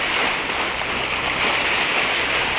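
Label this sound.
wind and water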